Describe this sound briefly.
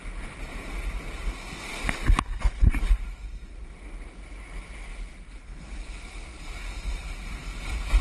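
Snowboard sliding and carving down soft spring snow, the edge rasping with rushing wind over a GoPro's microphone.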